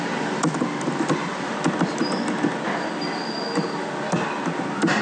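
Computer keyboard keys being typed, a run of separate clicks at uneven spacing, one louder keystroke about four seconds in.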